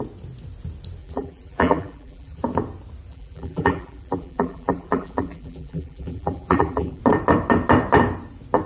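Hands pressing and patting a cube steak into seasoned flour in a ceramic bowl: a string of thumps, scattered at first, then a quick run of several a second near the end.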